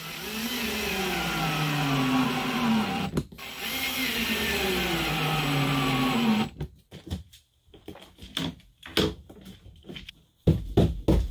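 DeWalt cordless drill/driver running twice for about three seconds each, driving aluminium white-head screws through the Coroplast hull into the wood frame; the motor's whine drops in pitch as each screw draws in. After that come scattered clicks and knocks, the loudest a few thumps about ten and a half seconds in.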